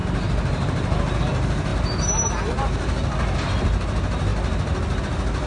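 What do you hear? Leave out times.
A vehicle engine idles steadily amid street traffic.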